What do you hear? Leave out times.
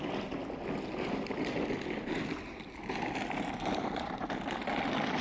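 Bicycle riding along a dirt lane.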